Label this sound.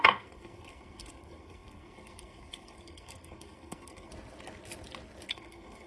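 cooking pot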